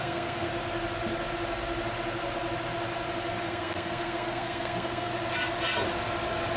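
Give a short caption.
Four high-speed Delta AFB1212SH 120 mm fans on a homemade water-cooling radiator running flat out: a steady rush of air with a steady hum of several tones.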